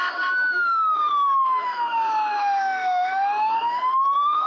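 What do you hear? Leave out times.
Emergency vehicle siren wailing.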